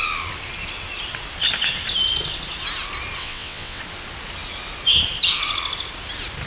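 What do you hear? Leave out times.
A mixed morning bird chorus. Many short high chirps, trills and calls overlap throughout, with a few lower slurred whistles now and then.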